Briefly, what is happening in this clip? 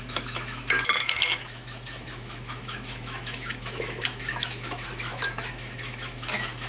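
Wooden spoon scraping and knocking against a ceramic bowl as it stirs and scoops a rice bowl, in scattered short clicks over a steady low hum.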